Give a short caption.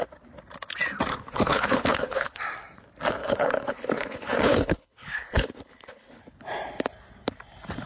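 A hiker's movement noise on a rocky path: irregular scraping, crackling rustles, two longer spells of it, with several sharp clicks.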